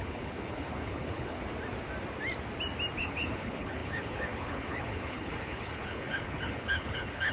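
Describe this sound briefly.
Steady wash of surf on a rocky shore.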